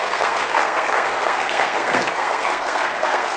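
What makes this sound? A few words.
audience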